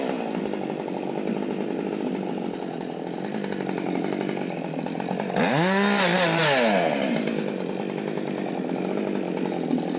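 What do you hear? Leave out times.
Husqvarna 550 XP Mark II two-stroke chainsaw idling and being revved up in short repeated bursts, the engine note rising and falling with each blip, with steady idling between the bursts.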